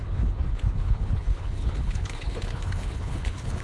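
Rain falling around a parked car, with a heavy, uneven low rumble and a few light ticks about two seconds in.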